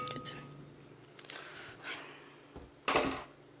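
A glass measuring cup clinks once against the rim of a ceramic mixing bowl, leaving a short ringing tone. After that there is little sound until a brief rustle about three seconds in.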